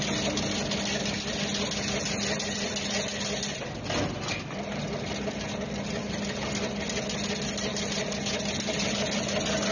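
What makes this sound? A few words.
fence machine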